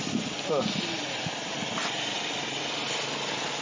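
A short spoken word, then a faint steady hiss of outdoor background noise.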